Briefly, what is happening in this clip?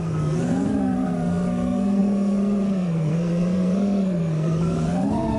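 Racing FPV quadcopter's brushless motors and propellers whining, the pitch rising and falling over and over as the throttle is worked.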